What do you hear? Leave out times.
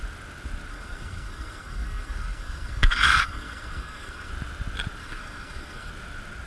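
Small multirotor drone's motors and propellers whining at a steady pitch, heard through its onboard camera, with wind rumbling on the microphone.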